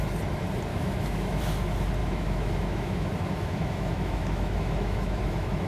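Steady low rumble and hiss from the gas stove, where pork ribs and pineapple simmer in a frying pan over the burner flame.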